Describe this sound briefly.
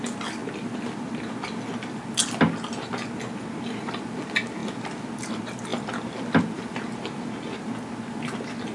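A person biting and chewing pizza close to the microphone: wet mouth clicks and smacks.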